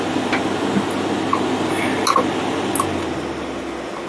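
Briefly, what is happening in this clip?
Scattered small plastic clicks and rustles of cable connectors being pushed onto a desktop computer's motherboard and cables handled inside the metal case.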